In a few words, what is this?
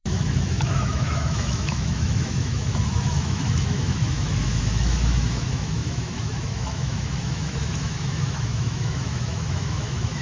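background rumble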